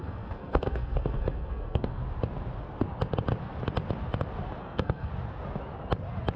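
Kerala temple-festival fireworks: a dense, irregular barrage of sharp bangs, several a second, over a continuous low rumble.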